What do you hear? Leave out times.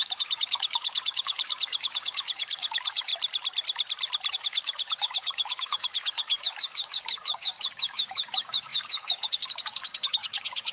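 A lovebird giving its long 'ngekek' chatter.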